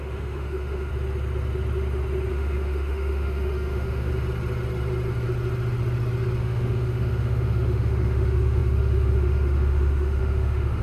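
A 2022 Lexus IS350's 3.5-litre V6 idling steadily, a low hum that grows gradually louder toward the rear of the car.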